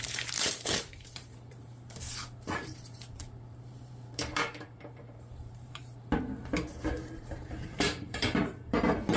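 Heavy metal toothed mulching mower blades knocking and clinking against each other and onto a wooden tabletop as they are handled and laid out side by side. The sharp metal knocks come mostly in the second half, with a short ring after them; near the start there is some rustling.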